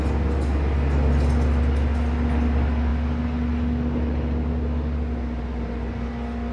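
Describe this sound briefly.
Bobcat tracked skid steer's diesel engine running steadily as it drives a loaded bucket of dirt to a dump truck.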